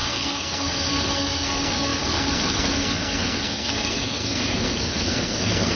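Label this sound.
freight train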